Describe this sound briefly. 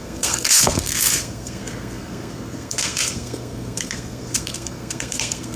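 Metal kitchen utensils clinking and scraping against a metal muffin tin and dishes in scattered short strokes.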